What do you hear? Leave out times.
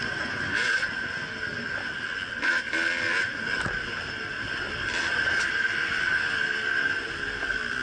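2010 Husqvarna WR300 two-stroke enduro engine riding a bumpy dirt trail, its revs rising and falling through the corners, with a Suzuki RM250 two-stroke following close behind. Short knocks from the bike hitting bumps are mixed in.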